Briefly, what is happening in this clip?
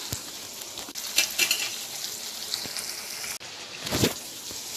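Diced potatoes and ridge gourd frying in mustard oil in a metal kadai: a steady sizzle, with a few sharp clicks and knocks.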